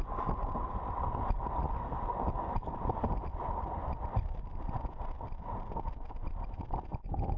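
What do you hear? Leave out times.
Wind buffeting the microphone and water noise aboard a sailing yacht under way: a dense, crackling rumble.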